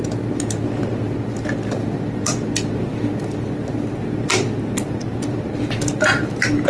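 Silicone spatula scraping chocolate pudding out of a glass mixing bowl, with scattered light clicks and taps against the glass, a small cluster of them near the end, over a faint steady hum.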